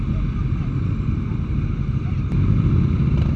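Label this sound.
motorcycle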